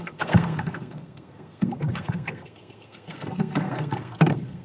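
Plastic bucket lid being handled and pried off, with irregular knocks, clatters and scrapes against the bucket and the aluminium jon boat's hull.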